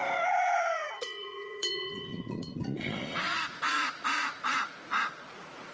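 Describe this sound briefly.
A quick succession of different farm animal calls.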